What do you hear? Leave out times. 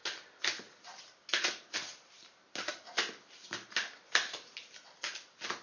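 A deck of oracle cards being shuffled by hand.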